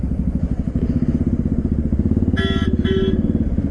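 Yamaha R15's single-cylinder engine running at low speed with a steady pulsing beat, its note rising a little in the first half second. A vehicle horn beeps twice, briefly, near the end.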